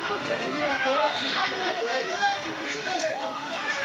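Several people talking at once, their voices overlapping in steady chatter.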